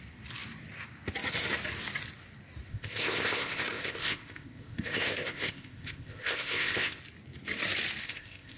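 Garden hoe scraping and chopping through dry soil and leaf litter in repeated strokes, about one a second.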